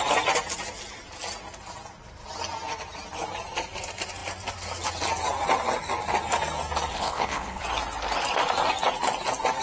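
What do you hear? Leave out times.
Small HoSpeed HS 18323 RC truck driving: its electric motor whines, rising and falling several times with the throttle, over rattling and clicking from the chassis and wheels on the ground.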